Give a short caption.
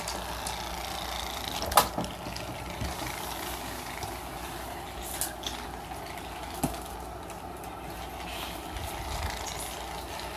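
Scattered light taps and knocks of cats pawing and batting a catnip ball on a wood-laminate floor, over a steady room hum.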